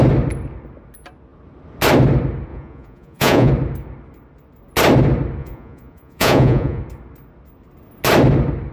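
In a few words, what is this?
rifle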